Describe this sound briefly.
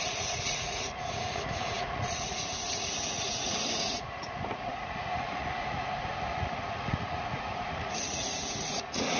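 Wood lathe running steadily while a hand-held turning chisel cuts a spinning mahogany blank: a hissing scrape in long passes, broken by short pauses with only the lathe's hum.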